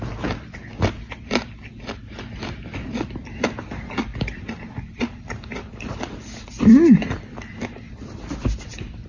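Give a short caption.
Crunchy edible clay being bitten and chewed, a dense run of crisp, irregular crunches.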